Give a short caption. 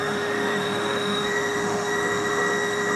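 Main dust collector running on its own, pulling a steady rush of air through an open 4-inch PVC port, with a steady hum.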